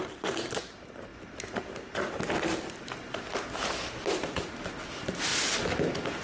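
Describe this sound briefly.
Knife cutting open a plastic-wrapped cardboard parcel: irregular sharp clicks and taps as the blade pierces and slits the wrapping and tape.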